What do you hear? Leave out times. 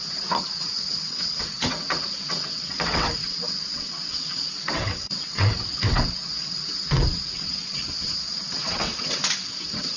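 A steady high-pitched insect chorus, like crickets, hums through the whole stretch. Scattered short knocks and clatters come over it.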